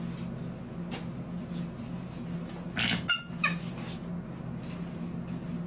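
Bald eagle calling: about three seconds in, a short rough burst followed by two quick high-pitched chirps. A steady low hum runs underneath.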